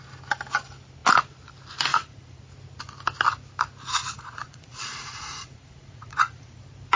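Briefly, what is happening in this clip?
A small printed toy box being handled and opened by hand: a string of sharp clicks, taps and crinkles.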